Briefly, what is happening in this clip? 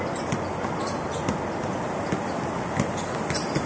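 Outdoor basketball game: scattered sharp knocks of the ball and players' shoes on the court and a few short squeaks, over a steady background hum.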